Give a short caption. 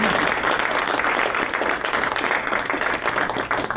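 Audience applauding.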